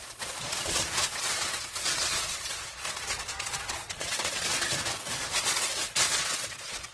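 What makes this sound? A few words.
aluminium foil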